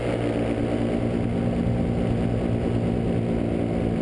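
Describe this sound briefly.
Paramotor engine and propeller running steadily in flight.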